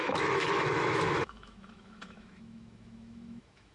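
A kitchen appliance running loudly for about a second and a half and cutting off suddenly, followed by a faint low hum.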